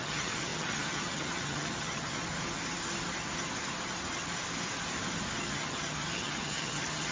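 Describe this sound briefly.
Heavy-duty CNC flanging machine running as it spins a centrifugal fan's front plate: a steady, even noise with a faint low hum underneath.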